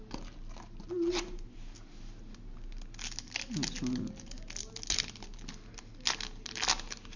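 Foil wrapper of a Yu-Gi-Oh booster pack being torn open and crinkled by hand: a run of sharp crackles and rips through the second half, loudest in three snaps near the end.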